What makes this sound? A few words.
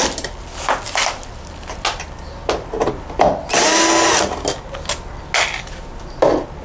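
cordless drill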